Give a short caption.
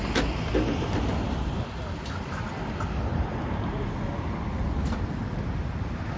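Steady road traffic on a busy city boulevard.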